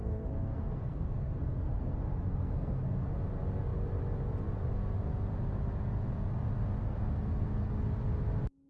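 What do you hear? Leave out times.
BMW 330e xDrive Touring's 2.0-litre turbocharged four-cylinder petrol engine pulling hard under full-throttle acceleration in fourth gear, with rising engine pitch and road noise, heard from inside the cabin.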